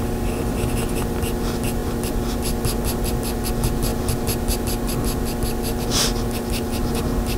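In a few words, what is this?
colored pencil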